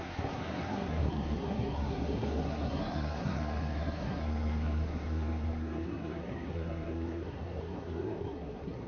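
DB Regio Talent diesel multiple unit pulling away from the station, its engine drone strong at first and fading as it recedes over the last few seconds.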